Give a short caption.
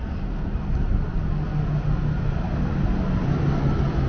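City street traffic with a motor vehicle's engine running close by.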